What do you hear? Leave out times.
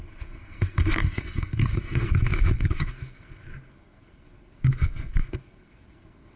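Knocking, scraping and rubbing from a GoPro on a homemade mount strapped to a Rottweiler as she moves about, with many sharp clicks. It comes in three bursts.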